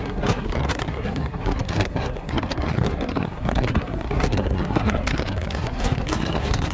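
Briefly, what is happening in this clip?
Wind buffeting a microphone held out of a train window at speed, in irregular gusts over the steady running noise of the train.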